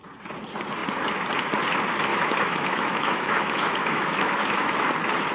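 Audience applause breaks out about half a second in and swells quickly to steady clapping from a full room.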